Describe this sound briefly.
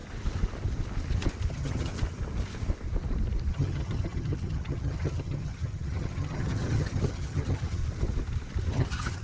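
Wind buffeting an action camera's microphone as a mountain bike descends a rough, muddy trail at speed, with a dense run of knocks and rattles from the tyres and bike over the bumpy ground.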